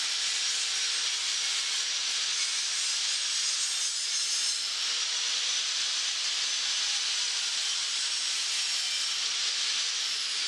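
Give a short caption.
TIG welding arc on a stainless steel downpipe.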